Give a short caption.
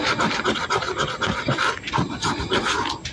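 A coin scratching the coating off a paper lottery scratch-off ticket in quick, repeated short strokes.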